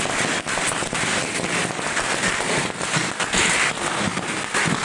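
Firecrackers going off on the road, a dense run of rapid pops and crackling that goes on without a break.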